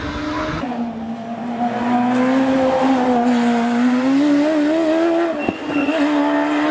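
Silver Car EF10 hillclimb racing car's engine running hard at high revs, its pitch wavering and climbing as the car is driven up the course. The sound changes abruptly about half a second in and again near the end.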